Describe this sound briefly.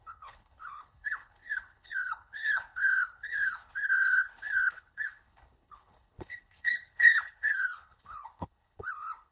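Puppy whimpering.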